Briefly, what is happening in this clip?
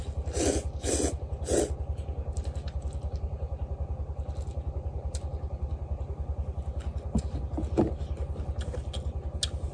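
A small engine running steadily in the background with a fast, even chugging.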